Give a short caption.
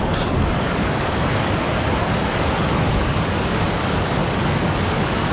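Steady rush of whitewater rapids on the South Fork Snoqualmie River.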